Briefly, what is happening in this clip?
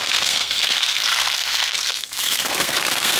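Newspaper and other paper being crumpled by hand and pushed into a cardboard shoebox: continuous rustling and crackling.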